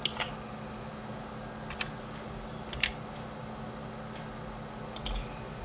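Scattered clicks of a computer mouse and keyboard keys, some in quick pairs, over a steady low hum, with two dull thumps near the end.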